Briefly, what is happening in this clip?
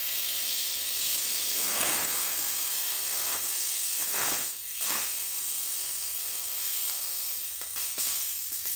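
Compressed air blowing off from a high-pressure air compressor's bleed after a fill to 300 bar.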